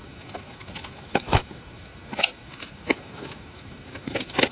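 Sparse small clicks and taps of screws, standoffs and a hex driver against a carbon-fibre frame plate during assembly. One sharper click comes about one and a half seconds in, and a few more come near the end.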